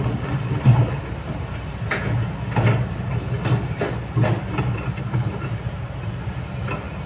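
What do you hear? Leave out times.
Kobelco excavator's diesel engine running steadily while its bucket scrapes and knocks among river stones, giving irregular clanks and rattles of rock.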